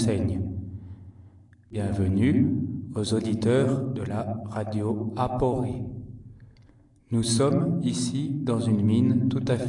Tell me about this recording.
Into the underground mine, I found a tube going to the surface, passing through 80 meters of hard ground. I made a phone call to the Radio Aporee auditors, with an inane hope to be heard. Of course the tube transforms the voice and above all, the very strong lack of oxygen makes me speak with a curious deformed accent ! Was it really a good idea ? Not sure !